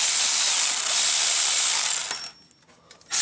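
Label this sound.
power tool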